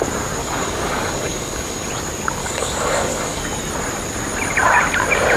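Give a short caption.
Steady high-pitched insect drone.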